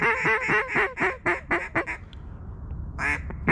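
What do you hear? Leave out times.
Mallard duck call blown in sequences of fast quacks and feed-call chatter, broken by short pauses. It is calling to incoming mallards to draw them in.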